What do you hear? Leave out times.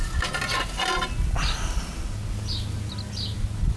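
Outdoor garden ambience.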